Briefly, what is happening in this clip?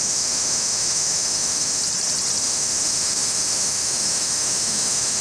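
A dense chorus of insects calling without a break, steady and high-pitched.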